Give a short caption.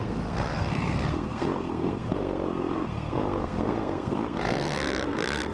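2019 Yamaha YZ250F's single-cylinder four-stroke engine being ridden hard, its pitch rising and falling over and over with the throttle and gear changes. A few short rushes of noise break in along the way.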